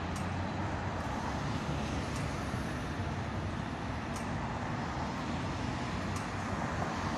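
Steady road traffic, cars passing close by, with a faint high tick about every two seconds.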